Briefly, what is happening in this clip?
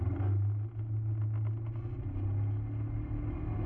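ATV engine pulling away from a stop.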